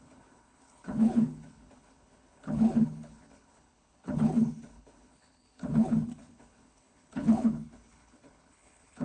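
Original Prusa XL 3D printer's stepper motors humming in regular short bursts about every one and a half seconds, six times, as the print head moves back and forth laying down the first layer.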